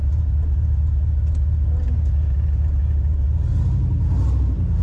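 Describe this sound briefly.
Jeep Comanche off-road truck's engine working under load while crawling a rocky trail, its revs rising and falling over and over.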